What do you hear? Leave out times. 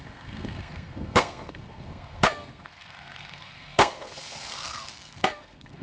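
Black Cat 'Catastrophe' firework going off.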